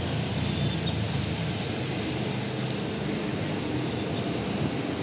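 Steady wind rumble and road noise on the microphone of a moving bicycle.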